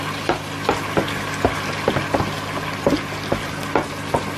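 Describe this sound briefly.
Browned meat sizzling in an enamelled cast-iron pot, with a run of small clicks and knocks from handling the pot, lid and seasoning, over a steady low hum.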